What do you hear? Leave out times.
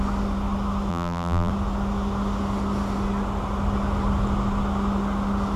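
A steady low mechanical hum under a haze of outdoor noise.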